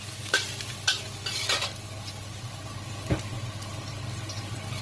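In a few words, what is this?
wok stir-frying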